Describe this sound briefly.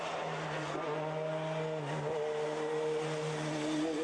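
Dallara F302 Formula 3 car's Opel Spiess four-cylinder engine running hard on a hill climb.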